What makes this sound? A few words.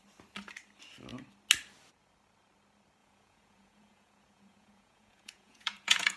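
lighter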